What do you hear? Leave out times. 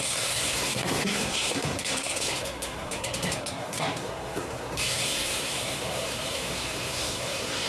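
A 2011 Verde Radia BMX bike ridden through tricks.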